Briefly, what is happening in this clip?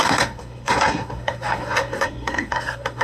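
Cardboard pizza box being handled and folded shut: scraping and rubbing of cardboard.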